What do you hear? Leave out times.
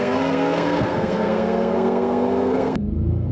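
Audi RS6's twin-turbo V8 heard from inside the cabin.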